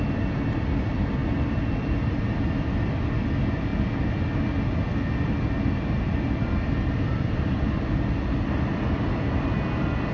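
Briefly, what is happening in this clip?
Cabin noise of an Airbus A350-900 on final approach, heard beside the wing: a steady rush of airflow and the low rumble of the Rolls-Royce Trent XWB engines with a faint whine.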